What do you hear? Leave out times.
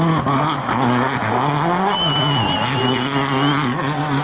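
Rally cars driven hard: engines revving high, their pitch climbing and dropping again and again through gearshifts and lifts, including a Citroën DS3 WRC's turbocharged four-cylinder as it slides through a bend.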